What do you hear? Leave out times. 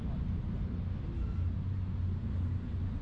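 Twin V8 engines of a jet boat running steadily, a deep, even low hum.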